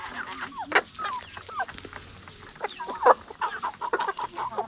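A flock of free-range hens clucking as they are fed corn, many short calls overlapping, with a few sharp clicks; the loudest click comes about three seconds in.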